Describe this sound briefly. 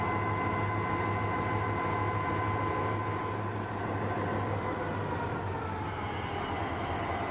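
South Shore Freight diesel locomotives rolling slowly, their engines a steady low rumble under a high squeal of wheels on rail.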